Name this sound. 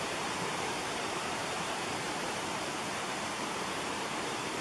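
creek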